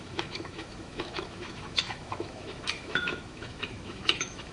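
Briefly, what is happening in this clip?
A person chewing a mouthful of a soft, spicy coconut-turmeric vegetable dish, making irregular wet mouth clicks and smacks.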